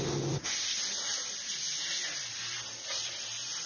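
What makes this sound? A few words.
air hiss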